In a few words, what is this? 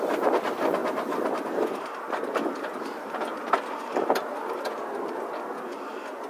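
steam train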